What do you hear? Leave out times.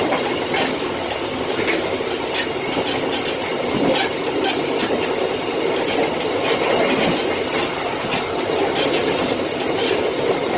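Train running at speed on the rails, heard from inside the rear cab: a steady rolling rumble with frequent, irregular sharp clicks and knocks from the wheels on the track.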